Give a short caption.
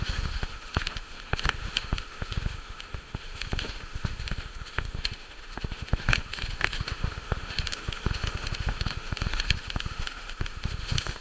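Mountain bike clattering down a rough singletrack: tyres crunching over dry leaves and stones, with constant rattles and knocks from the bike over the bumps and a low rumble underneath.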